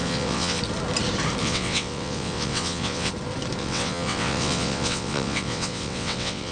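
Pieces of hagfish sizzling and crackling on a wire mesh grill over glowing coal briquettes, with frequent sharp pops through a steady hiss.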